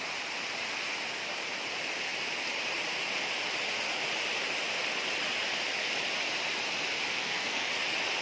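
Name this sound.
stream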